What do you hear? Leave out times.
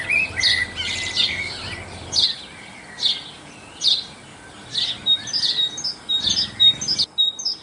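Garden songbirds calling off-camera.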